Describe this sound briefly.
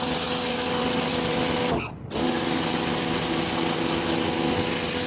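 Pressure washer running steadily, its motor and pump giving a steady hum under the hiss of the water jet spraying a shag carpet.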